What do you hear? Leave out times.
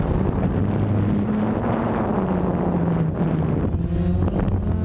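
Multirotor drone's motors and propellers whirring close to the on-board camera, the pitch wavering up and down as the throttle changes, with wind rushing over the microphone.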